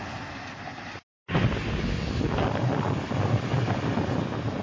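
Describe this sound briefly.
Heavy trucks driving past on a highway: steady tyre and engine noise with wind buffeting the microphone.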